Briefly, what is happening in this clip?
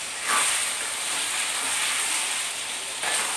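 Masala liver (kaleji) sizzling as it is stir-fried in an aluminium kadai, with a steady hiss and a wooden spatula scraping against the pan a few times.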